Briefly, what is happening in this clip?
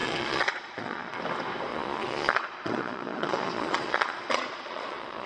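Ice skates scraping and carving on the rink ice, with scattered sharp clicks and knocks of sticks and pucks.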